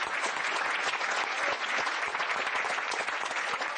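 Concert audience applauding steadily: many hands clapping densely together in a reverberant hall at the end of a piano recital piece.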